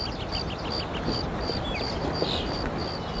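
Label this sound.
outdoor ambience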